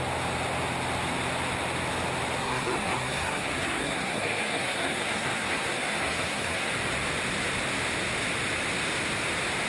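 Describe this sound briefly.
Loud, steady wind rushing over a camera mounted outside a single-engine propeller plane in flight.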